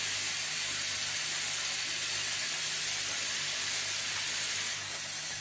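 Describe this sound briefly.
Automatic cabinet hinge assembly machine running: a steady low hum under a loud, even hiss.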